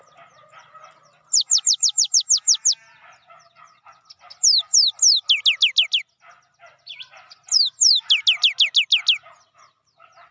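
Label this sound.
tit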